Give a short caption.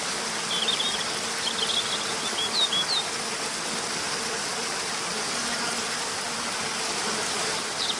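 Cascading waterfall's steady rush of water.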